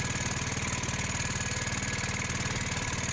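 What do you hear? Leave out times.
Pumpboat engine running steadily while the boat is under way.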